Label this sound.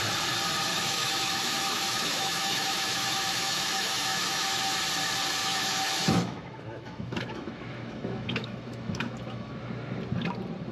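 faucet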